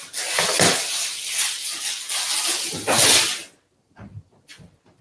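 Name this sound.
tape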